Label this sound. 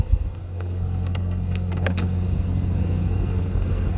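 hum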